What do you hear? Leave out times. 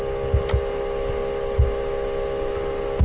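Steady electrical hum.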